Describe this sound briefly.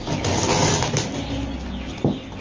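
Cardboard shipping carton being opened by hand: packing tape cut and pulled off, and the cardboard flaps rustling and scraping, with scattered small knocks.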